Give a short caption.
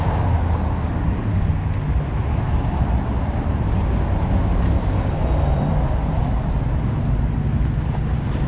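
Wind buffeting the microphone over a steady hum of road traffic, with the sea washing against the seawall.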